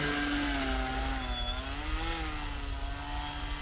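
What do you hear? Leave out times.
Motor and propeller of a radio-controlled paramotor in flight, a buzzing whine whose pitch dips and rises again and again with the throttle.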